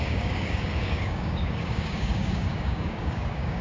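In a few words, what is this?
wind noise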